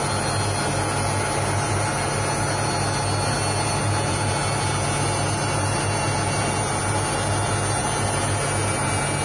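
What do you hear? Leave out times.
LG Intellowasher front-loading washing machine running steadily with its motor humming and drum turning.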